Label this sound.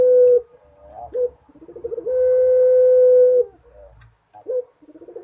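dove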